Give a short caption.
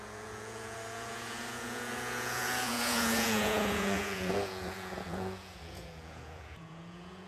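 Racing car engines accelerating hard through the gears, the pitch climbing and dropping back at each gear change.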